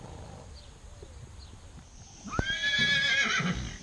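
A horse neighing once, about two and a half seconds in: a sudden, loud whinny that jumps up to a high held note for about a second, then breaks into a quavering, fading end.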